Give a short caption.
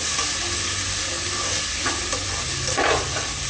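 Chopped onion, green chillies and curry leaves frying in oil in a nonstick pan with a steady sizzle.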